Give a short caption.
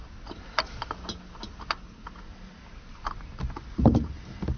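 Scattered light clicks and taps of a spin-on oil filter being threaded on by hand.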